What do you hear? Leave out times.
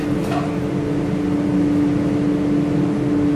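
Steady machine hum, like a ventilation fan, running unchanged throughout.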